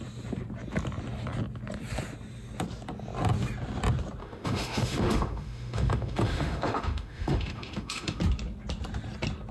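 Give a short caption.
Handling noise in a boat's engine compartment: irregular thunks, knocks and clicks as the camera is moved and set in place and parts are handled.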